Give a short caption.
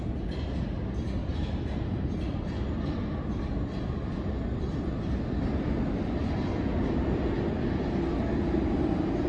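New York City subway trains running through an underground station: a steady low rumble on the tracks.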